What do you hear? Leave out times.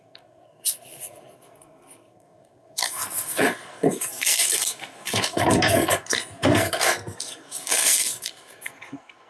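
Adhesive tape pulled off a handheld tape dispenser and torn off in repeated short rips, mixed with paper being handled and pressed down, with a couple of quiet pauses.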